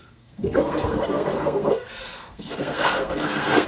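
Air blown through joined drinking straws bubbling in a bucket of foot-soaking water, in two long blows of over a second each.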